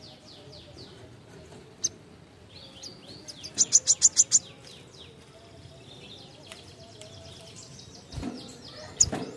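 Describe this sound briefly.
Male brown-throated sunbird (kolibri kelapa) singing.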